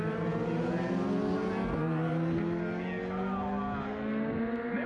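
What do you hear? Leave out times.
Superbike racing motorcycles passing the roadside at full throttle one after another, engines screaming at high revs with the pitch slowly climbing as they accelerate.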